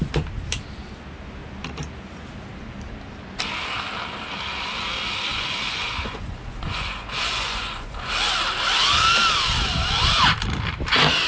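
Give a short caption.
Electric drill driving screws through a metal bracket into a wooden board. A few sharp clicks come first.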